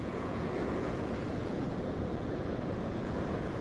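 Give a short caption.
Ocean surf breaking and washing up a sandy beach, with wind rushing over the microphone.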